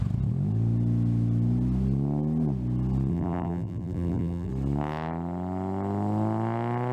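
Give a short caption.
2012 Honda Civic Si's K24Z7 2.4-litre four-cylinder heard through its Invidia cat-back exhaust.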